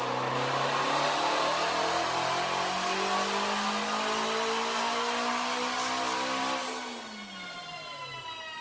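Twin-turbocharged Shelby GT350R's 5.2-litre flat-plane-crank V8 at wide-open throttle under boost on a chassis dyno, revs climbing steadily for about seven seconds. Then the throttle closes and the revs fall away as the car coasts down on the rollers.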